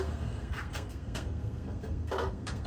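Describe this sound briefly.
Scattered clicks, clinks and knocks of metal parts and wiring being handled inside the opened base of a clothes dryer, over a steady low rumble.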